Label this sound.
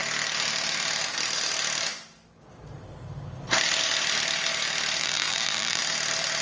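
impact wrench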